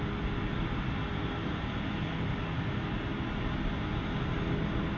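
Claas Jaguar 850 self-propelled forage harvester working under load, chopping maize with a steady, loud mechanical drone, joined by the tractor running alongside.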